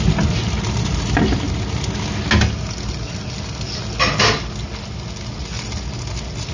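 Spice-coated fish pieces shallow-frying in oil in a nonstick wok: a steady sizzle, with a few sharp clicks, the loudest about four seconds in.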